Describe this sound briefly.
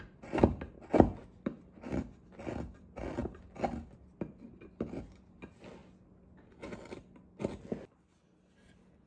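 Carving gouge pushed by hand through hard wild cherry wood, each stroke a short crisp cut as a chip comes away.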